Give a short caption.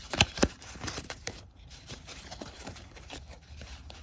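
Stiff cardboard game cards handled and fanned out in the hands: light rustling and clicking of card edges sliding against each other.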